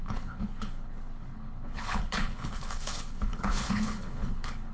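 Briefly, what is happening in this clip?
Hockey card box and foil card packs being torn open by hand: ripping and crinkling of the wrappers and cardboard, in several irregular bursts with small clicks and rustles between.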